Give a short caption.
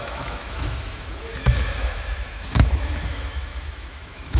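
Thuds of wrestlers' feet and bodies landing on the gym mats during freestyle wrestling drills, with several sharp knocks.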